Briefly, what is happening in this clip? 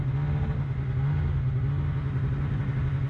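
Snowmobile engine running under throttle, heard from the rider's seat, at a fairly steady pitch.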